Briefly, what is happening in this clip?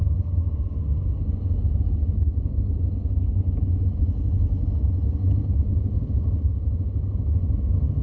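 Honda NC700's 670 cc parallel-twin engine running at low speed through slow cone-course manoeuvres, heard from the bike-mounted camera along with wind on its microphone.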